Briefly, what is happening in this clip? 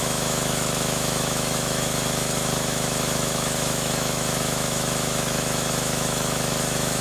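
Small engine-driven water pump running steadily at a constant speed.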